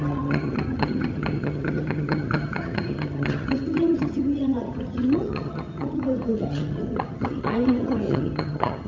SBG, Plaça Dr. Griera - Viernes
Los viernes son el dia del mercado municipal en Sant Bartomeu. Aunque apenas son dos los puestos que se han instalado esta semana en la pequeña Plaça del Dr Griera, que hace también las veces de centro del pueblo y un habitual lugar de paso y encuentro para los vecinos.
St Bartomeu del Grau, Spain